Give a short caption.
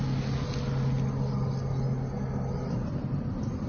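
Insects chirring in one steady high-pitched drone, with a few faint short chirps over it.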